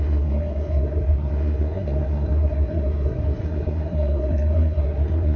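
Tractor engine droning steadily, heard from inside the cab, with a steady high whine over it.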